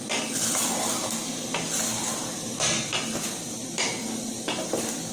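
A wooden spoon stirring and tossing wet spaghetti in a metal pot, knocking against the pot's side four times, over a steady hiss from the heating pot.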